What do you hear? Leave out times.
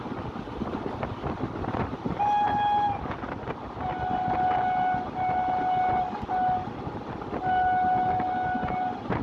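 Indian Railways electric locomotive of the Chitrakoot Express sounding its horn.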